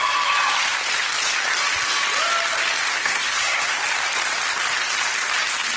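Studio audience applauding, a dense, steady clapping that eases slightly after about a second.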